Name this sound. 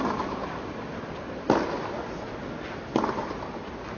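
tennis racket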